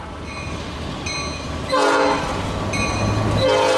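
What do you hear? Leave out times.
Baldwin diesel switcher locomotive's horn sounding a long, a short and a long blast.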